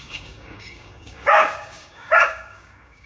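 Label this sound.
dog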